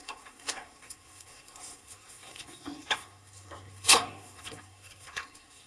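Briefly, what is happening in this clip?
Irregular clicks, taps and light rattles of an Onan generator's carburetor and its linkage being worked loose and handled: small metal and plastic parts knocking together, with a few sharper knocks.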